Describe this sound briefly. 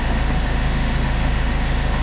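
A steady mechanical hum: a constant low rumble with a few thin, unvarying whining tones above it.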